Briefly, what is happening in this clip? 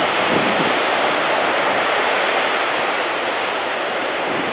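Surf on a beach break.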